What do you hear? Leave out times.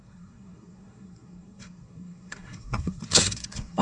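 A low steady hum.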